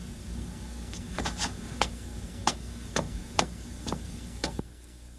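Footsteps: about eight hard, evenly spaced steps, roughly two a second, over a faint low hum, stopping near the end.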